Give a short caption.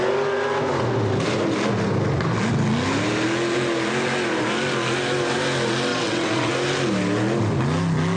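Rock bouncer buggy's engine revving hard under load as it climbs a dirt hill. The pitch surges up and drops back over and over, with sharp dips where the throttle is chopped.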